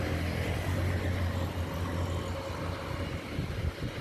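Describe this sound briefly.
Jet airliner engines running on an airport apron.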